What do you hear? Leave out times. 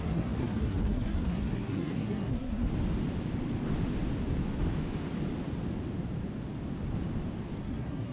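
Ocean surf breaking on a sand beach, mixed with wind buffeting the microphone: a steady rushing noise, heaviest in the low end, swelling and easing as the waves come in.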